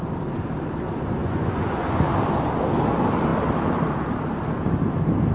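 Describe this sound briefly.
Steady outdoor noise of a car running and road traffic, with wind on the microphone, heard from an open-top car.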